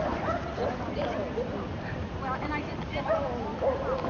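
A dog barking and yipping among people's voices, with a quick run of yips about two and a half seconds in.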